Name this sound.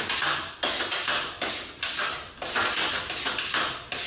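toy mechanism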